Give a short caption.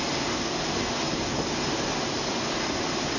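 F/A-18 jet engines running on a carrier flight deck: loud, steady jet noise with a constant high whine over it.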